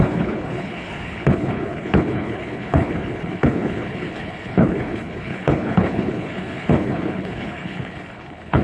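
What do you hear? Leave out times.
Fireworks display.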